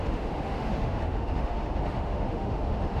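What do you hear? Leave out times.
A Honda Hornet 600 motorcycle cruising at motorway speed, its engine running at a steady pitch under loud wind and road noise. There are no gear changes or revs, just an even rush throughout.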